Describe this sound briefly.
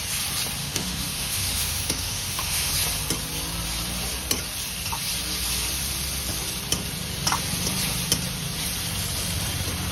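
Chilli chicken in sauce sizzling in an iron wok while a metal ladle stirs and scrapes through it, with sharp clinks of the ladle against the wok now and then. A steady low rumble runs underneath.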